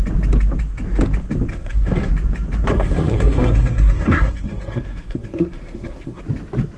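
Fat-tire bike rolling over a wooden plank boardwalk: a rapid run of knocks from the tyres crossing the planks over a low rumble, getting quieter toward the end.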